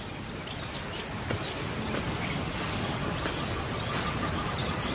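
Outdoor bush ambience: a steady, high-pitched insect drone over a soft background hiss, with a few faint short chirps or ticks.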